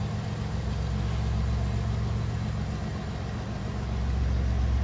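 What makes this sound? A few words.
diesel locomotive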